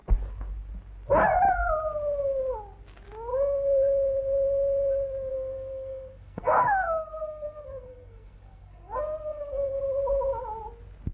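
A dog howling three times: long howls that leap up and slide down in pitch, the first one holding a long steady note. A low hum runs underneath.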